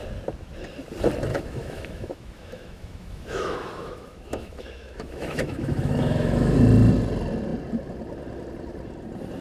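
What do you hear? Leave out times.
Small tiller outboard motor being pull-started cold.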